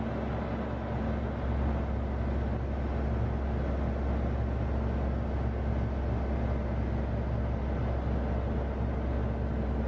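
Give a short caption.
Caterpillar 3306C six-cylinder diesel engine of a crane truck running steadily at a constant speed.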